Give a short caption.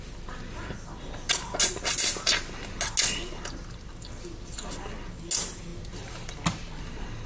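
Close-up mouth sounds of someone eating stewed chicken feet by hand.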